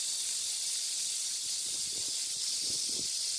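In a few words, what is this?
cicada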